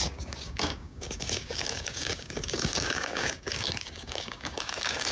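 Thin plastic bag crinkling and rustling in irregular spurts as it is handled, with a sharp click just under half a second in.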